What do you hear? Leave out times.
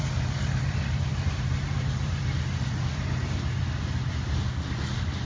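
EMD SD70ACe diesel locomotive's two-stroke V16 engine running as the unit passes close by.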